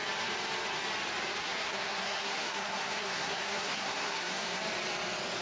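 DJI Phantom 2 Vision quadcopter's four propellers buzzing steadily as it hovers low and settles down to land, with a few wavering tones as the motor speeds shift.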